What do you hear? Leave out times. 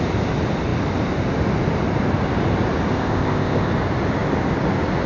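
Steady roar of rushing water from the Trümmelbach Falls, an even rushing noise that holds the same level throughout.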